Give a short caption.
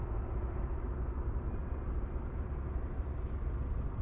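Distant road traffic, mostly trucks, on the highway below: a steady low rumble and hiss with a faint engine hum.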